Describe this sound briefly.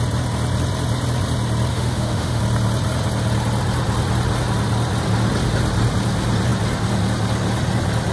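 Kawasaki ZRX1200 DAEG's liquid-cooled inline-four idling steadily through an aftermarket PMC megaphone exhaust.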